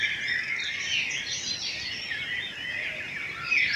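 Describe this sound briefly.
Pre-dawn chorus of many songbirds singing at once from all sides, a dense overlapping tangle of chirps and trills.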